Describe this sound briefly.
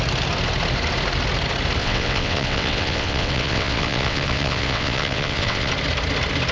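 Several old farm tractors' engines running at low revs as the tractors drive slowly past one after another, a steady overlapping engine sound with a knocking edge.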